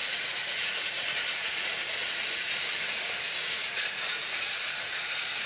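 Battery-powered TrackMaster toy train's motor and plastic gears whirring steadily as it runs along plastic track.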